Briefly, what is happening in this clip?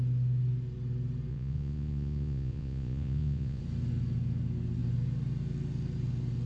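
Exmark stand-on commercial mower running steadily with its cutting deck engaged while mowing.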